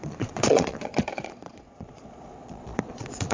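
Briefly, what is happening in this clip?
Handling noise from a camera being moved about close to a wooden floor.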